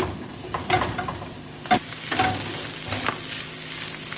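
Shredded tuna frying in a pan with a steady sizzle, while a spoon stirs it, scraping and knocking against the pan every half second to a second.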